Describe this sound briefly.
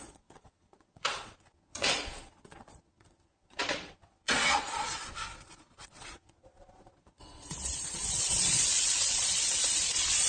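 A kitchen knife chops through an onion on a wooden cutting board.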